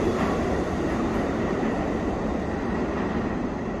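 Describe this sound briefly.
New York City Subway trains running through an underground station.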